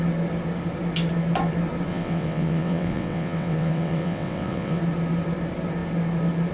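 A steady low hum in a small bathroom. Three sharp clicks break it: one right at the start, and two close together about a second in.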